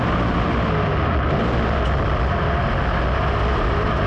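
Dirt modified race car's engine running hard at racing speed, heard from inside the car: a steady, loud drone with no let-up.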